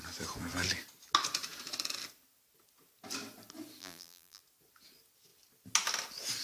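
A wooden stick stirring and scraping a thick paste inside a small glass jar, clinking against the glass, in four short spells of clattering with brief pauses between.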